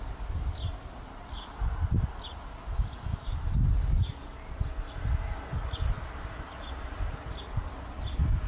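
Wind buffeting the microphone in irregular gusts. Over it, a short high tick at one pitch repeats about three times a second, with a few brief falling chirps.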